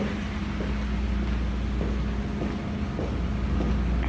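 Soft footsteps on a hard floor, about one every half second, over a steady low hum.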